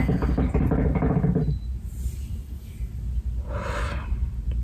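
Hookah water bubbling as smoke is drawn through the hose: a rapid gurgle that stops about one and a half seconds in. A short breath follows about four seconds in.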